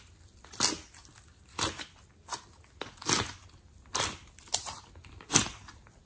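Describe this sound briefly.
Sticky slime handled by hand: a run of sharp wet clicks and pops as it is pressed out of plastic moulds and squeezed and pulled.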